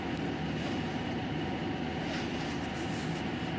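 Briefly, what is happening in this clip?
Inside a Nagoya city bus under way: a steady run of engine and road noise.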